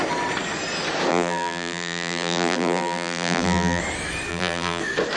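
R/C race cars running laps on an asphalt track, their motors whining up and down in pitch as they pass. A short beep repeats about once a second, and there is a brief low rumble about two-thirds of the way through.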